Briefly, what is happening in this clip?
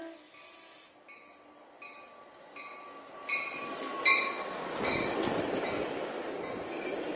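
Metra bilevel commuter train arriving.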